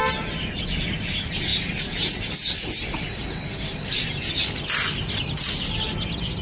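Small birds chirping in quick short notes over a steady outdoor background. A vehicle horn toots twice right at the start.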